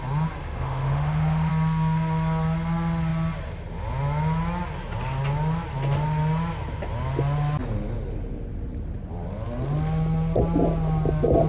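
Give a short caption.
A small engine running in the background, revving up and holding in repeated bursts.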